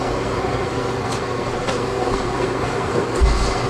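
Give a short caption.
Steady room hum, like a fan or air conditioner, with faint ticks and rustles of someone moving about.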